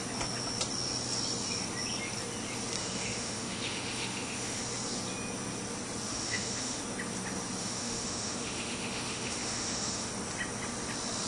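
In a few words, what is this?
insects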